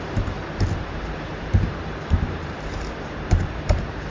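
A handful of separate computer keyboard keystrokes, faint clicks spaced out while a number is typed, over quiet room tone.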